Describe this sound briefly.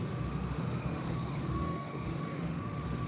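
Steady rushing background noise with a faint, steady high whine through it.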